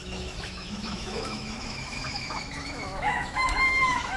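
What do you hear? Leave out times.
Chickens calling.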